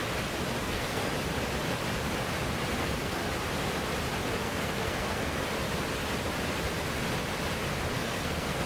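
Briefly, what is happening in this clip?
Steady rushing of a waterfall, an even roar of water with no other sounds.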